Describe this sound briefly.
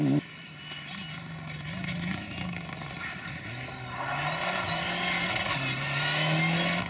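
Rally car engines revving hard through the gears as cars power through bends, the pitch climbing and dropping with each shift.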